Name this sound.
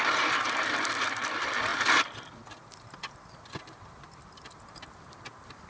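blower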